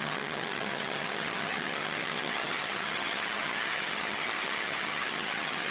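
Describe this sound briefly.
Pulling tractor's engine pulling a weight-transfer sled: a steady engine note.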